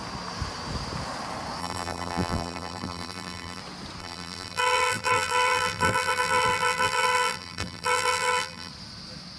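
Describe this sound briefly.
A car horn sounding.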